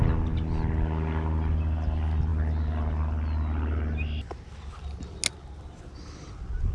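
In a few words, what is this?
engine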